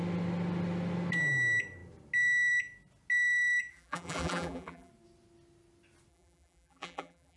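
Microwave oven running with a low hum that winds down as the cycle ends, followed by three evenly spaced high beeps signalling the timer is done. About three and a half seconds in comes a loud clunk of the door latch opening, then a couple of short clicks near the end.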